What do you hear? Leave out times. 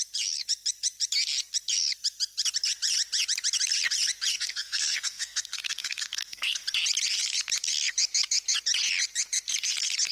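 Swiftlet-house lure call: dense, rapid chirping and twittering of swiftlets, played to draw the birds into a nesting building.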